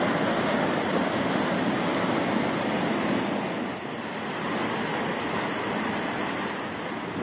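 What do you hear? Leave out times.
Manavgat waterfall: river water rushing over a wide, low ledge and churning through white-water rapids, a loud, steady rush.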